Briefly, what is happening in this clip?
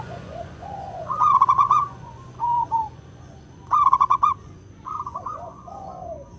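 Zebra dove (perkutut) cooing.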